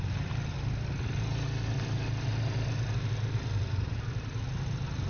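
ATV engine running steadily as the quad is ridden along a dirt trail, a constant low hum.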